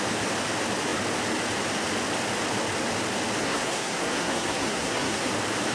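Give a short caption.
Waterfall rushing steadily: a loud, even roar of falling water, mostly hiss with little deep rumble, never changing.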